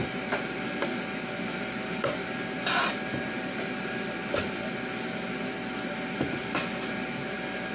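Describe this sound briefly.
Wooden spatula moving around a nonstick frying pan of melted butter.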